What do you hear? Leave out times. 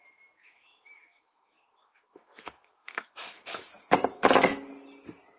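A cluster of sharp clicks and knocks, one with a brief metallic ring, as a soldering iron and a small circuit board are put down on the work surface. Faint bird chirps can be heard before and after it.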